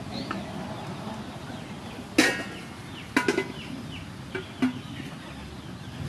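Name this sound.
rooster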